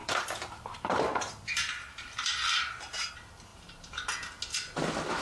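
A Maxxis DHR mountain-bike tire being worked onto a bicycle wheel rim by hand: a run of clattering knocks and clicks, with a longer rasping stretch in the middle.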